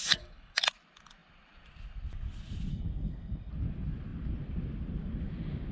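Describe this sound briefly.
Wind buffeting the camera microphone in gusts.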